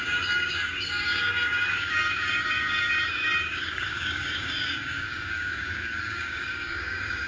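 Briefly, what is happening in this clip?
Motorcycles running steadily in a group ride, heard from a moving bike.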